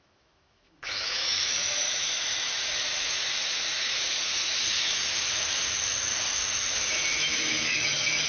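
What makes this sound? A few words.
angle grinder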